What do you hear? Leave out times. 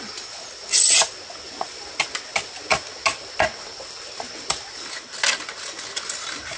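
Irregular sharp taps and knocks with a few short scrapes, from handwork with a tool or utensil.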